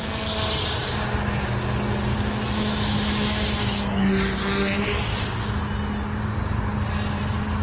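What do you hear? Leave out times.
OMPHobby M1 electric RC helicopter flying, its rotors and motor giving a steady buzzing hum.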